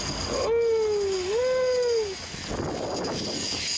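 A person's drawn-out two-part whoop, about a second long and more, sliding down in pitch and then rising and falling again, over the steady low hum of the boat's idling motor.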